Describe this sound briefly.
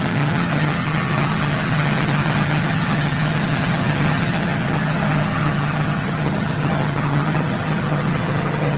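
Sonalika DI-50 RX tractor's diesel engine running steadily, heard from the driver's seat.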